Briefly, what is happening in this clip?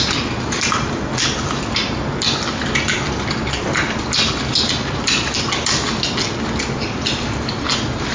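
Close-miked eating of corn on the cob.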